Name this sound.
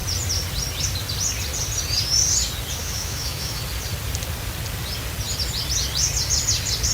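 songbird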